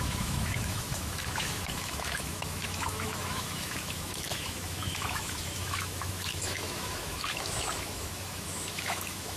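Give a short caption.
Hands sloshing and splashing in shallow muddy water.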